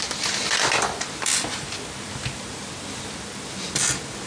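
Handling sounds as a metal 2.5-inch drive bracket is laid on the laptop's open base and small screws are handled: a sharp click at the start, two short rustling scrapes about a second in, then a quiet stretch and one more click near the end.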